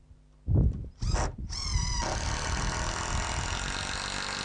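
Cordless drill-driver working on a timber purlin support: a couple of short bursts as the motor spins up, then running steadily at full speed for about two and a half seconds before cutting off suddenly.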